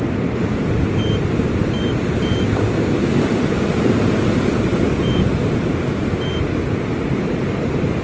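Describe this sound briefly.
Steady wind and surf noise, the wind blowing on the microphone.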